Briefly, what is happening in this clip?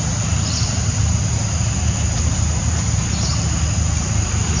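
Forest background: a steady high-pitched insect drone with a few short high chirps, over a steady low rumble.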